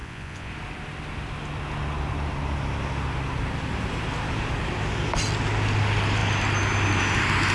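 A motor vehicle's engine running, a low steady hum that grows louder through the first half and then holds, with one sharp click a little past halfway.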